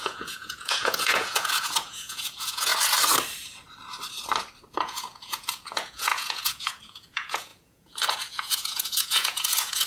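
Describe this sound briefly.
A sheet of 15 cm origami paper being folded and creased by hand: crinkling and rustling as the paper is collapsed and pressed flat.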